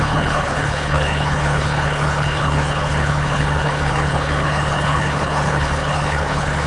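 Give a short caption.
Engine of an articulating boom lift running steadily while it holds and positions a hoisted load.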